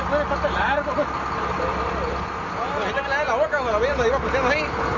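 Fishing boat's engine running with a steady low drone and a constant hum, while voices call out indistinctly over it during the marlin fight, loudest about halfway through.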